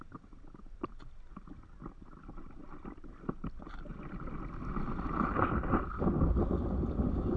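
Shallow seawater sloshing and lapping against a waterproof action camera held at the surface, with many small splashes. It grows louder in the second half, with a short louder burst near the end.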